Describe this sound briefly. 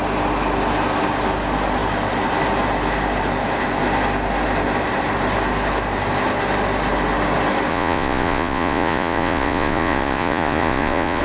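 Pellet production-line machinery running steadily, led by an electric-motor-driven hammer mill and its belt conveyors: a loud, even mechanical noise with a steady hum.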